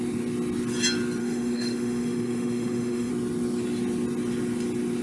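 Steady hum at two fixed pitches, with a brief light metallic ring about a second in as the small steel motor plate is handled.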